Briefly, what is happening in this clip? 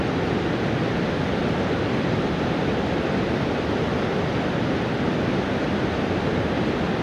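Steady rushing of whitewater river rapids, a dense, even roar of water over rock.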